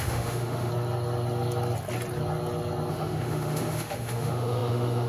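Electrolux LAC17 top-loading washing machine agitating a wash load: the motor hums steadily in runs of about two seconds, broken by short pauses as the wash action reverses, with water churning in the tub.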